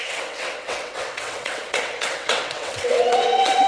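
Sparse, irregular claps and taps from a few people. About three seconds in, a held pitched tone with overtones starts, sliding up and then holding steady.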